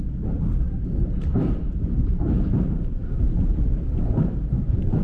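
Running noise heard inside a moving electric commuter train: a loud, steady low rumble of wheels on rails, swelling louder several times.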